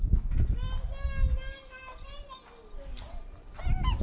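High-pitched voices calling out in long, drawn-out cries, with a low rumble on the microphone during the first second or so and again near the end.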